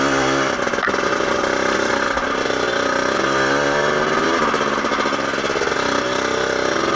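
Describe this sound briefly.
1988 Honda TRX250R's two-stroke single-cylinder engine being ridden, revving up and falling back again and again with quieter stretches off the throttle.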